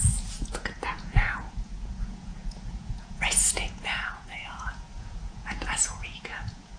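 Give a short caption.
A woman whispering softly in short scattered phrases.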